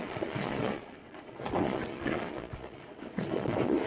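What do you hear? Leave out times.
Rustling and bumping of a dive bag as an underwater camera housing is pushed and settled inside it, in a few irregular bursts.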